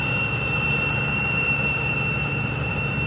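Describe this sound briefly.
New Holland Clayson combine harvester running as it moves off: a steady engine drone with a high, steady whine over it, growing slightly quieter as the machine pulls away.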